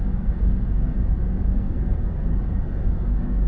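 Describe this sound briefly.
Steady road and engine noise of a car driving on a highway, with a low hum.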